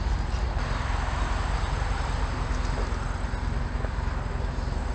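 Steady high chirring of insects in the grass, with a low rumble underneath.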